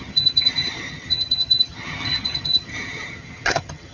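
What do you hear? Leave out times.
Handheld thermal diamond tester (Diamond Selector II) beeping as its probe is pressed to a stone: five quick runs of three or four short, high beeps.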